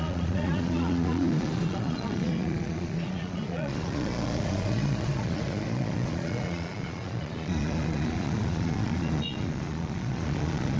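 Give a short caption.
Many motorcycle engines running as a slow procession of motorbikes passes by, with people's voices mixed in.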